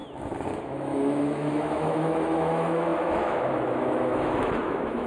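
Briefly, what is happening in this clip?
Mitsubishi Lancer Evolution's turbocharged four-cylinder engine at race revs through a hairpin.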